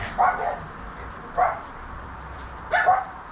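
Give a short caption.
Maltese dog barking in short, high-pitched yaps.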